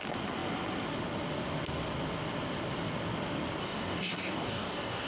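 Blue painter's tape being pulled off the roll and laid along the edge of a truck's fender flare: a few short pulls near the start and again past the middle, with one sharp click about one and a half seconds in. A steady background hiss runs under it.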